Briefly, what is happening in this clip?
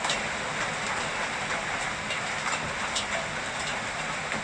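Hailstones and heavy rain pelting a balcony: a dense, steady hiss of rain dotted with many sharp ticks and knocks of hailstones striking the deck boards.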